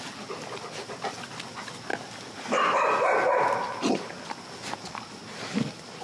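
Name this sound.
puppy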